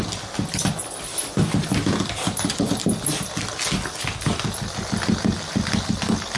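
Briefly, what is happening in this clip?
A dog growling in long runs of rapid low pulses, with short pauses between spells, while playing with a toy, mixed with clicks from its claws on the hard floor.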